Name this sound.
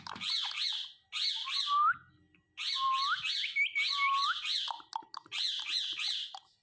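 parakeet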